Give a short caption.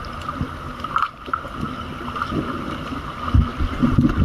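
Underwater hockey heard from under the water: a steady hum and water noise, with many sharp clicks and knocks of sticks and the puck striking each other and the tiled pool floor.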